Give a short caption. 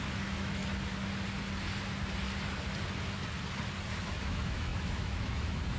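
Relaxation soundtrack of steady ocean-surf noise.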